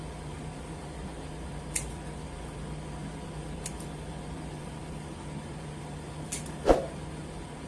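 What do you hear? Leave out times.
Scissors snipping through fishing-net twine.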